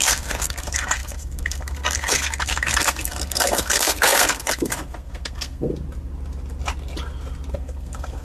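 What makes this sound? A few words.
card packaging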